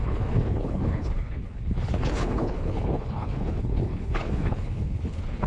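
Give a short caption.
Wind buffeting the microphone of a camera on a descending mountain bike, with the tyres rolling over dirt and frequent short knocks and rattles from the bike.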